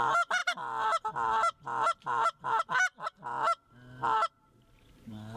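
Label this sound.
goose call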